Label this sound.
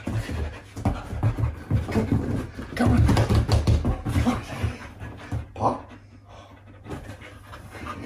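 dog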